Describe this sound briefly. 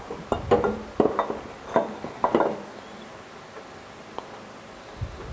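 Metal belt pulley clinking and knocking against its keyed shaft and the surrounding casting as it is worked into place by hand.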